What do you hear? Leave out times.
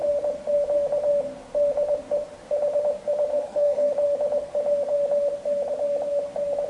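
Morse code from a homebrew 14.062 MHz CW transmitter built around a TTL clock oscillator, heard on a receiver as a single steady beep keyed on and off in dots and dashes.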